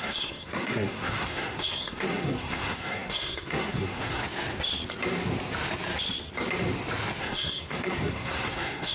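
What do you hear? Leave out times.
Ultrasonic mask ear-loop welding machine running through its automatic cycle: a steady clatter of mechanical and pneumatic clicks.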